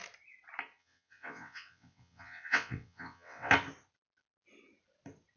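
Plastic Lego bricks being handled and pressed together on a wooden tabletop: scattered clicks and knocks, the loudest a little under three and four seconds in.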